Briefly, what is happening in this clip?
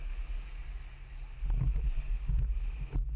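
Sportfishing boat underway with a steady low rumble and wind buffeting the action camera's microphone.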